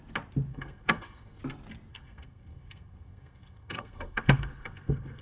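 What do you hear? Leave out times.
Irregular taps and knocks from fitting out a flat-pack IKEA Brimnes wardrobe: shelf pegs pushed into the side panels and a shelf handled against the carcass.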